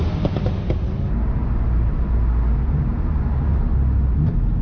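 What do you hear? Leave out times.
Cars driving past, engines accelerating with rising pitch.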